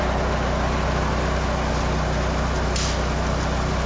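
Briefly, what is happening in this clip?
Grain bin unloading augers running, a loud steady machine drone inside the metal bin.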